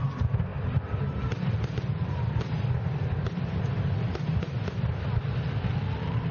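Fireworks display: aerial shells bursting in a continuous low rumble, with many sharp cracks and pops scattered across it.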